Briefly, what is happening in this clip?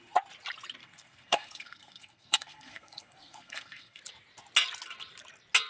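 Hands sloshing and rubbing pieces of cut carp in water in a stainless-steel bowl.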